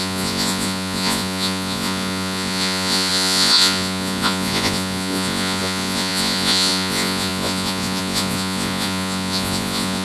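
Hoary bat chewing a mealworm: faint, irregular small clicks and crackles, with one sharper click about three and a half seconds in, over a faint steady hum.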